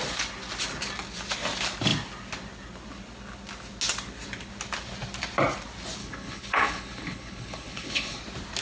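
Metal clips on the detachable strap of a Coach Field Tote clicking and tapping as the strap is fastened to the bag: four sharp clicks spread over a few seconds, the last two loudest, with faint handling rustle between them.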